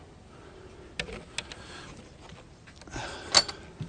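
Light handling sounds from a composite beehive lid being moved on a table: a few faint clicks, a brief rustle, and a sharp knock about three and a half seconds in.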